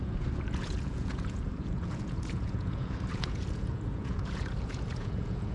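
Wind buffeting the microphone as a steady low rumble, with light splashes and sloshes of shallow lake water scattered through it.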